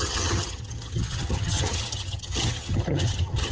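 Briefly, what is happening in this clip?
Plastic packaging crinkling and rustling, with a few light knocks, as boxed camera gear is handled and moved about on a table.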